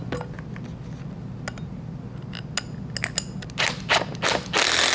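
Cordless impact wrench with a 1/2-inch socket running nuts down onto the carriage bolts of a finger weeder hub. It comes in three short bursts, then one longer burst near the end, after a few faint clicks.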